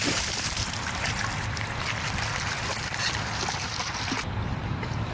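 Wind rumbling on the microphone over moving floodwater, with scattered small splashes and clicks. The hiss drops away abruptly near the end.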